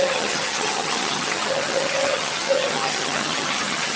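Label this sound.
dove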